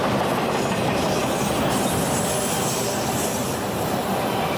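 CSX freight train of autorack cars rolling past: steel wheels on rail give a steady rumble, with faint high-pitched wheel squeal from about two seconds in.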